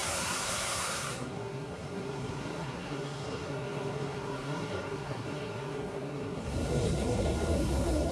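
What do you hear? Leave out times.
KC-135 Stratotanker jet engines heard over several cut shots. First a steady engine whine while on the ground.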